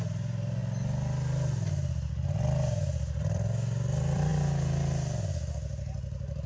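Side-by-side UTV engine revving up and down repeatedly under throttle as the machine climbs a rock ledge, with the pitch rising and falling in several swells before settling steadier near the end.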